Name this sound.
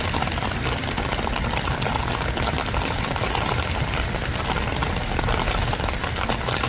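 rain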